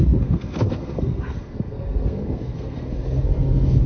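Small automatic car moving off, heard from inside the cabin: a steady low engine and road rumble that grows louder near the end, with a few light knocks in the first second.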